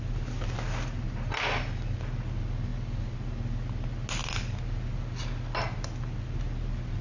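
Small clicks and taps of steel tweezers and metal-backed iPhone 7 display assemblies being handled on a work mat, with a short scrape about one and a half seconds in and a quick run of sharper clicks a little past halfway. A low steady hum runs underneath.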